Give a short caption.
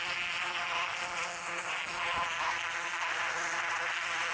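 Electric pressure washer running with a steady buzzing whine and the hiss of its water jet spraying onto a steering rack on concrete.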